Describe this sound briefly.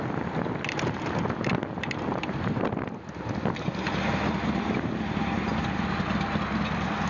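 City traffic passing a stopped bicycle at an intersection.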